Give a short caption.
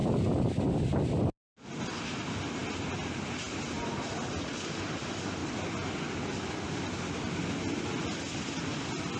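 Typhoon wind and heavy rain.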